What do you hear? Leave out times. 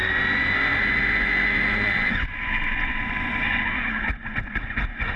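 Electric RC buggy's Tenshock x802 brushless motor and drivetrain whining up in pitch as it accelerates hard, with tyre noise on asphalt. The whine rises and levels off, breaks off suddenly, gives way to a run of sharp knocks.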